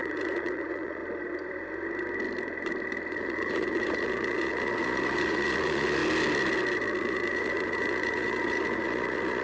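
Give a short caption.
Honda CL175's small four-stroke parallel-twin engine running under way.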